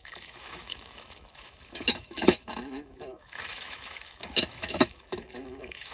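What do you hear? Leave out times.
Water running from a pipe outlet and splashing into a puddle, with wet slaps and splashes as hands rinse dressed dove meat under the stream.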